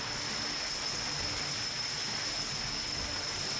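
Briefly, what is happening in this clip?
Plastic dominoes pouring off a toppling domino wall onto a hard floor: a dense, unbroken clatter at a steady level.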